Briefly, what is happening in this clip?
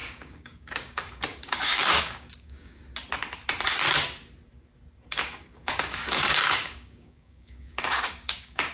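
Steel bolts clinking in a palm and being slid one after another into the aluminum T-track of an awning rail, each scraping and rattling down the channel. There are sharp clicks throughout and about five longer scrapes.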